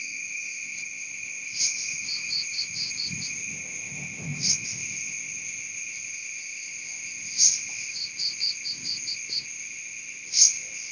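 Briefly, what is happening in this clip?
Night insect chorus: crickets keep up a steady high drone.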